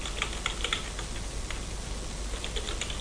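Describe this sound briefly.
Typing on a computer keyboard: quick runs of key clicks in three bursts with short pauses between them.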